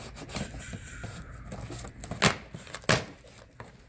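Packing material being handled as records are unpacked from a shipping box: irregular rustling, crinkling and tearing of cardboard and plastic, with two louder sharp cracks about half a second apart in the middle.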